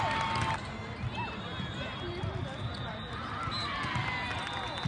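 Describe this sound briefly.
Indoor volleyball play in a large reverberant hall: many short sneaker squeaks on the court, volleyballs being struck and bouncing, and a constant hubbub of player and spectator voices.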